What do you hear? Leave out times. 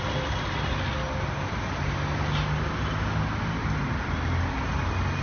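Steady road-traffic noise: a constant low rumble of vehicles with a hiss over it, at an even level throughout.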